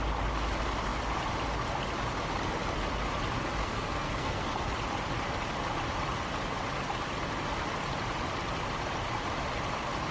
Berlin, Görlitzer Park - little artificial creek at bridge
little artificial creek in Görlitzer Park Berlin, near small bridge